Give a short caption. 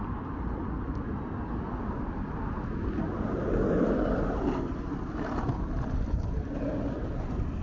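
City street ambience: road traffic passing.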